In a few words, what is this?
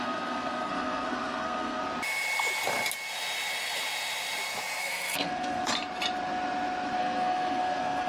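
workshop tools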